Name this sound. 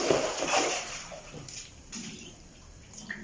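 water pouring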